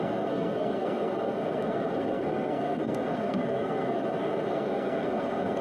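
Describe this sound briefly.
Diesel freight locomotives running steadily with a low engine sound.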